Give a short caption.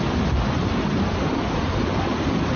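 Rushing of a muddy flash-flood torrent (a mudflow) pouring down a street, a loud, steady wash of water noise.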